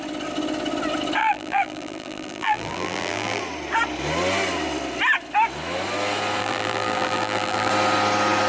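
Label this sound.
leaf blower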